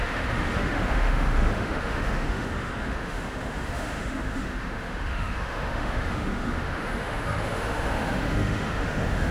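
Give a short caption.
Road traffic.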